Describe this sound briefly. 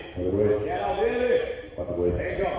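A man talking throughout, with no other sound standing out.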